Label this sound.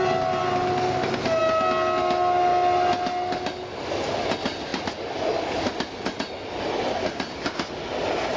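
train horn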